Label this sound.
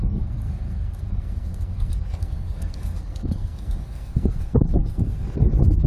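wind noise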